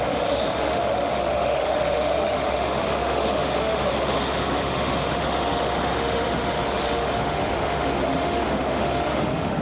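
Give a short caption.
Class 67 diesel-electric locomotive's two-stroke V12 engine running as the locomotive moves slowly, with a steady whine above the engine note.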